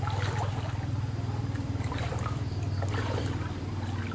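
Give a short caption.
Hands splashing and sloshing in shallow creek water in irregular bursts, over a steady low hum.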